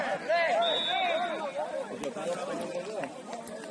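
Several distant, indistinct shouts from players on a football pitch during the first two seconds or so, with a brief high steady tone about a second in, like a referee's whistle.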